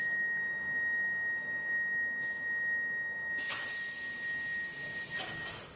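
Stockholm metro C14 car's door-closing sequence: a steady high warning tone sounds while the sliding doors close. A loud hiss starts about three and a half seconds in, there is a knock as the doors shut, and tone and hiss stop together just before the end.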